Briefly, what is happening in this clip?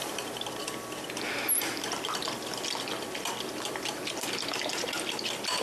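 Wire whisk stirring half-and-half and acacia fiber powder in a glass measuring cup: faint, quick ticks of the whisk against the glass over a soft swish of liquid.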